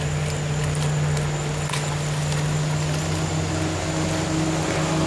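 Boat motor running steadily with a low, even hum, growing a little louder near the end. A single sharp click sounds a little over one and a half seconds in.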